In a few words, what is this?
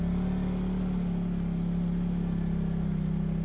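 ATV engine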